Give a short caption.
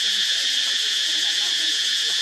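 Steady, high-pitched drone of insects, with faint voices talking underneath.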